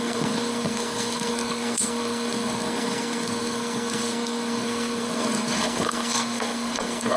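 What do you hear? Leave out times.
Scattered plastic clicks and knocks as a TomTom GPS unit is handled and pressed into its mount, over a steady faint electrical hum.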